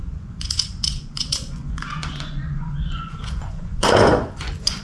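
Small metal clicks and wire rustling as pliers work the nut and antenna wires on a binding post, with a louder scrape of handling about four seconds in.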